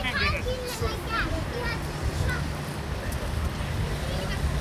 an excerpt from our wld2017 soundwalk